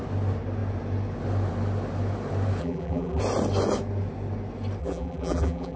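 A person slurping noodles off chopsticks: a loud slurp about three seconds in, followed by a few shorter slurps and mouth sounds.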